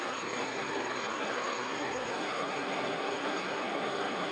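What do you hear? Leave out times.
TGV Euroduplex high-speed train's power car rolling slowly in and coming to a stand, its running equipment giving a steady loud rushing hum with a thin high whistle.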